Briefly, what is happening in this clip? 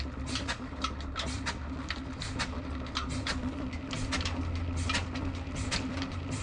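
Old stationary diesel engine running steadily, driving a tubewell pump by a flat belt. A run of sharp clacks sounds throughout, over the rush of water pouring from the outlet pipe.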